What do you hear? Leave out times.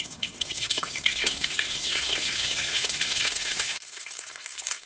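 Pale dried strips frying in hot oil in a wok.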